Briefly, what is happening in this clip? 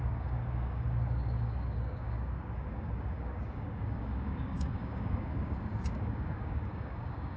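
Wind buffeting the microphone, a steady low rumble.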